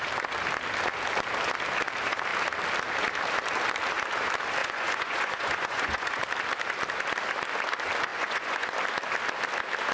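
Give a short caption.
Large audience applauding: dense, steady clapping that keeps up without a break.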